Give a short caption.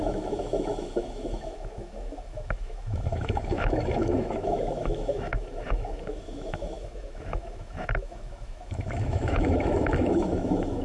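A diver's breathing heard underwater.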